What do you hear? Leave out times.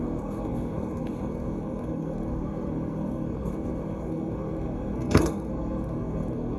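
Knife cutting through a whole salmon on a wooden board.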